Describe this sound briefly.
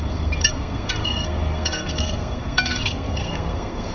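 Metal spoon clinking against a plate several times while eating, over a steady low background hum.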